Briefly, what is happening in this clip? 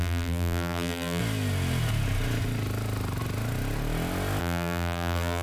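Yamaha YZF-R125's single-cylinder four-stroke engine revving through a GRmoto aftermarket full-system exhaust. The revs climb and snap back down several times.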